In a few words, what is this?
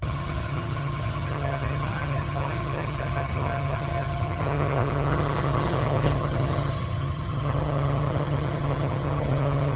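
hum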